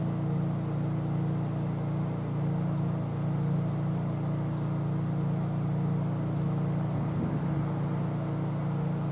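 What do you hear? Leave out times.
Heavy machinery's diesel engine running steadily with a constant hum.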